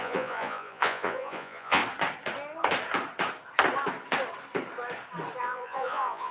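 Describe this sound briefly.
Feet stepping and landing on a hard floor during a fast bodyweight workout.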